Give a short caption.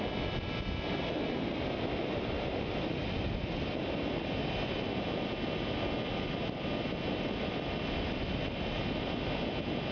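RC airplane's onboard camera picking up a loud, steady rush of wind and propeller motor noise in flight.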